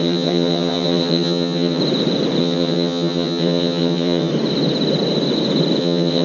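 Night insects trilling steadily at one high pitch, a fast even pulse, over a steady low hiss.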